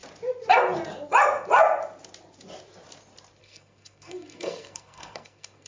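French bulldog barking three times in quick succession, about a half to one and a half seconds in.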